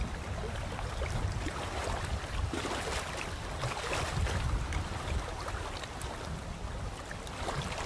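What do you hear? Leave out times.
Wind buffeting the microphone in a steady low rumble, with faint rustling now and then.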